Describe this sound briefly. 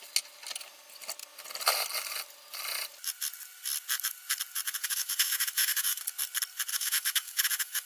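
Industrial sewing machine stitching a leather seat cover, with the clicks and rustle of the leather being fed and handled around it. The background hum changes abruptly several times as the sound cuts between short clips.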